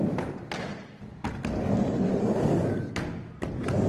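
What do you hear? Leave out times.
Skateboard wheels rolling back and forth on a wooden mini ramp.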